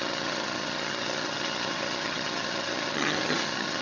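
Steady running noise from rail-welding preheating, with a gas burner heating a rail joint to red heat; the noise holds a steady engine-like tone. A brief louder sound comes about three seconds in.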